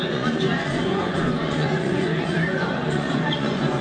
Ujezd, Phone Booth
VNITRUMILIMETRU
Its site-specific sound instalation. Sounds of energic big cities inside bus stops and phone booths in small town.
Original Sound of Istambul by
Adi W.